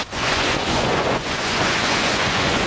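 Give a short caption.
Freefall wind blasting across the camera's microphone, a loud steady rush.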